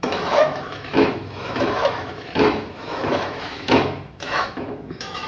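Steel fork scraping and stirring thick moong dal halwa against the bottom and sides of a metal kadhai, in repeated strokes of about one every half to two-thirds of a second.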